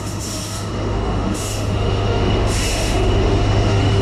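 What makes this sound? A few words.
diesel train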